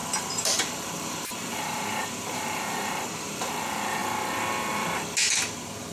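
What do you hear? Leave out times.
Shop press pressing an old bearing shaft into a water pump impeller.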